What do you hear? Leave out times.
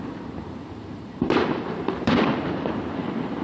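Aerial fireworks shells bursting: a run of about eight loud booms, each trailing off in an echo, with smaller pops and crackles in between.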